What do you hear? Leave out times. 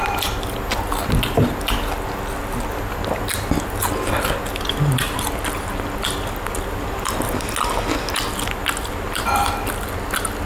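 Close-miked chewing and biting of roasted chicken.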